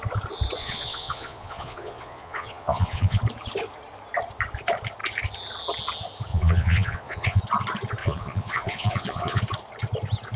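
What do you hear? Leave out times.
Clarified butter (ghee) made from milk cream, sizzling and crackling with many small pops in an aluminium wok as it is stirred steadily with a spatula. This is the final stage of cooking: the water is boiling off and the milk solids have settled to the bottom.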